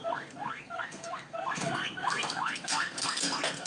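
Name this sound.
squeaks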